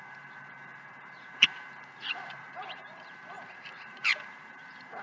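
Short harsh calls and chips from small songbirds at the feeders: a sharp click about one and a half seconds in, a few squawky notes after it, and a louder sharp call near the end, over a faint steady whine.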